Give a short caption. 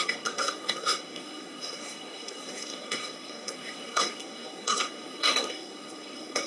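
Forks clinking and scraping against plates and bowls.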